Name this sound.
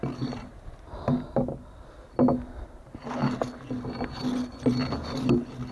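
hand saw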